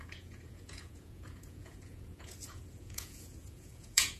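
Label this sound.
brake parts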